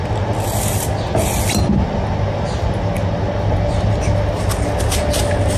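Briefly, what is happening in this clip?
Kitchen knife paring the skin off an apple held in the hand: soft scraping strokes.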